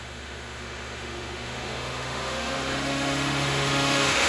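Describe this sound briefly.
Van engines working their way up a dirt road, one vehicle after another.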